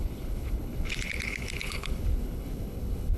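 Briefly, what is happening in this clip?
A tape measure being pulled out.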